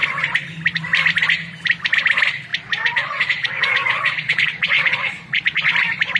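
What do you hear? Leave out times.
Many caged decoy quail calling over one another in quick, repeated bursts.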